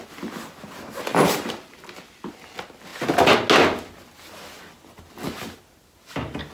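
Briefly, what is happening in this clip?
Items being taken out of a bag and set down on a glass-topped coffee table: rustling handling noise and a few knocks.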